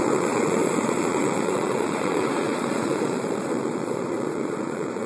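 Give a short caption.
Heavy storm surf breaking offshore and washing up a sandy beach: a steady rush of water that swells and eases slightly.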